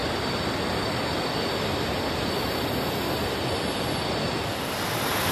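Steady, even hiss of rainforest ambience, with a faint high insect tone held through most of it; the hiss brightens in its highest part about five seconds in.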